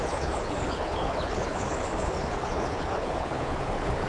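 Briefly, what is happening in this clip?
Steady rush of flowing river water, with small songbirds chirping and giving short high trills on and off over it.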